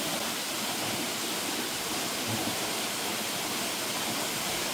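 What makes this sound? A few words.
waterfall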